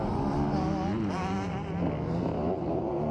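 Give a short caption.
Yamaha YZ125 two-stroke motocross engine revving hard under load, its pitch climbing and dropping again and again.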